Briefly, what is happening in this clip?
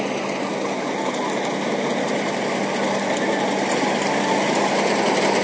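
Combine harvester running steadily as it cuts paddy, its engine and machinery a continuous hum that grows gradually louder as the machine comes closer.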